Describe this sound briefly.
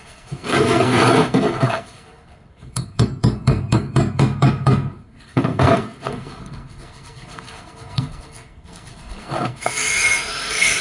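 Metal parts and hand tools being worked while a small gearbox is assembled: a scraping rub.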